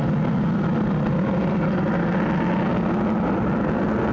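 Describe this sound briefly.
Su-57 fighter's twin jet engines running at high power during aerobatics.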